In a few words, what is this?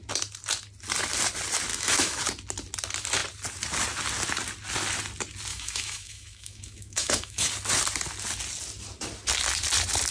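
bubble wrap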